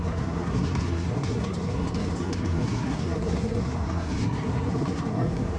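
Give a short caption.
Skid steer running a hydraulic Bigfoot brush cutter through brush and small trees. The engine runs steadily.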